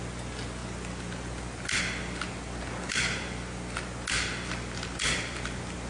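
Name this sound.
candle lighting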